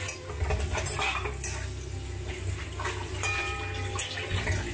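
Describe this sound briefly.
Flat metal spatula scraping and knocking irregularly against an iron kadai (wok) while stir-frying capsicum strips, over a light sizzle of frying.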